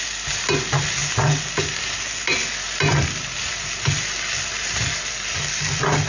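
Samosa filling of potato, carrot and onion frying in a pan with a steady sizzle, stirred with a utensil that knocks sharply against the pan a few times.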